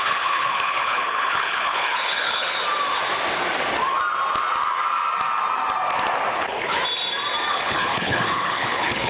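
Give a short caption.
Volleyball players and spectators cheering and shouting in a gym right after a point, with many overlapping held calls.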